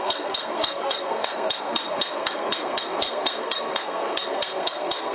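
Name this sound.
hammer on anvil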